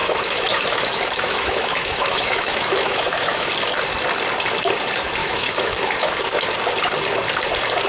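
Running water trickling and splashing steadily, a continuous hiss dotted with many small droplet splashes.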